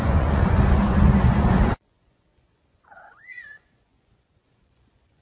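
A loud rush of wind noise on the microphone cuts off suddenly about one and a half seconds in. Then a domestic cat meows once, its pitch rising, and meows again more faintly near the end.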